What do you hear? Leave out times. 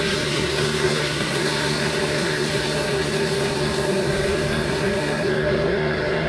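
Stationary electric wood crusher (11 kW, 400 V) running steadily, its rotor giving a hum of several steady tones over a rush of wood chips blowing out of the discharge chute.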